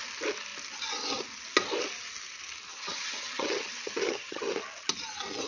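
Tomato paste sizzling as it fries in hot oil in a kadhai, stirred with a steel ladle that scrapes and clinks against the pan. There are a few sharp clinks, the loudest at the very start and about one and a half seconds in.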